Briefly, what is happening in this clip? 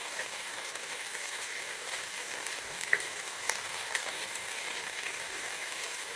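Flour-coated chicken drumsticks deep-frying in hot oil in an electric deep fryer.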